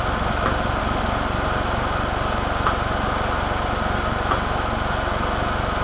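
Steady low hum and hiss of background room noise, with four faint small clicks spread through it.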